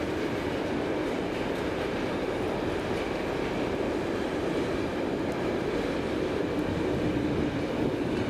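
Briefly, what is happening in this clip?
Long container freight train rolling through the station.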